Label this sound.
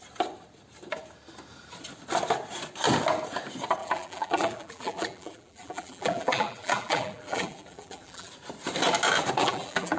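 plastic cover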